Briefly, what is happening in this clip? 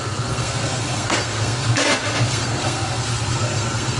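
Metal spoon clinking and scraping against a steel kadai.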